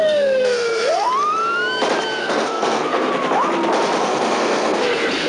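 Police car siren wailing: its pitch falls, swings sharply up about a second in, then slides slowly down, over loud, noisy car-chase road and engine sound that swells about two seconds in.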